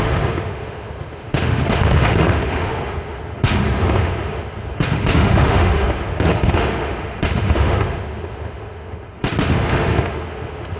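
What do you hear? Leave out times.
Aerial fireworks shells bursting in an irregular volley.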